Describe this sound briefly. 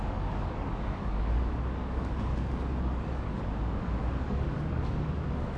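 City street ambience: a steady wash of road traffic noise with a low rumble of passing vehicles.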